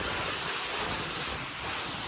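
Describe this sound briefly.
Self-serve car wash high-pressure wand spraying water onto a car's bodywork, a steady hiss.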